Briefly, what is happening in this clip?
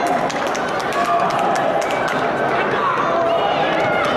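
Footballers shouting and calling to one another on the pitch, heard through the match's field sound, with scattered sharp knocks through it.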